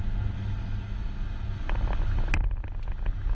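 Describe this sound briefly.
Steady engine drone heard from inside a moving vehicle's cabin, a constant low hum with fixed tones over it.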